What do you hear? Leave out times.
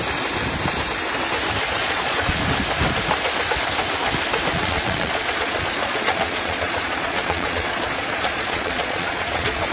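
Electric centrifugal water pump running steadily, its jet of water splashing onto a spinning wheel of metal dish blades in a continuous rush of spray.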